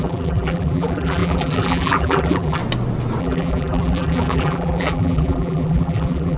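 Meeting-room pause: a steady low electrical hum with a few scattered light clicks and rustles.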